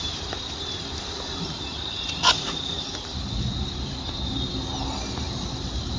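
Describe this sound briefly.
A few short, sharp animal calls.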